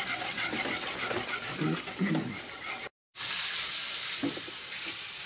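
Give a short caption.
A whisk clicking against a saucepan while stirring a cream sauce. After a sudden cut, a floured chicken cutlet frying in oil in a cast iron skillet.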